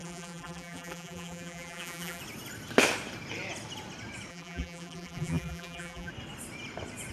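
Outdoor ambience: a steady faint background with distant bird calls, and one sharp click a little over two and a half seconds in.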